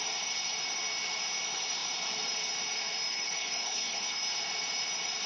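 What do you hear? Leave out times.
CF-18 Hornet fighter idling on the ground, its twin General Electric F404 turbofans giving a steady high-pitched whine over a broad hiss.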